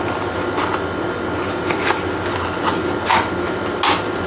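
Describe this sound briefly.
Hands handling a foam RC plane fuselage while repositioning the ESC inside its equipment bay: rubbing and small knocks.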